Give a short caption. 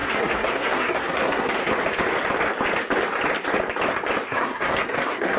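Audience applauding loudly.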